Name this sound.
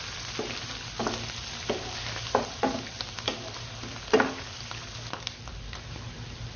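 frying food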